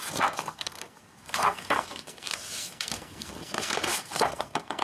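Pages of a large hardcover art book being turned one after another by hand: paper rustling and flapping in several separate turns.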